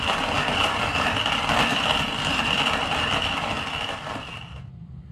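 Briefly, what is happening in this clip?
Hand-cranked manual coffee grinder grinding whole coffee beans.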